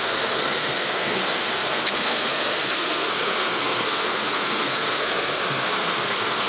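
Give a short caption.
Steady rush of a shallow rocky stream, water running and splashing over stones, even and unbroken.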